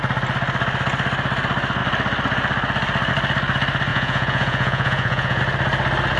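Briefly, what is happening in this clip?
Air-cooled diesel engine of a diesel-swapped Ford garden tractor running steadily.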